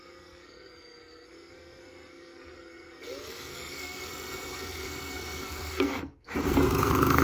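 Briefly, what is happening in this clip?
Power drill with a twist bit boring a hole through the wall of a plastic bucket. The motor runs steadily.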